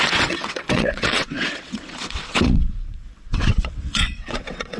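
Metal camp cookware being handled: clinks and knocks as a pot, gas canister and mug are taken apart and set down on a wooden table, with one heavier thunk about two and a half seconds in and a short metallic ring near four seconds.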